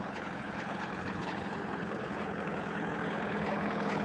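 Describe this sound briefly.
A heavy vehicle engine running steadily at a construction site.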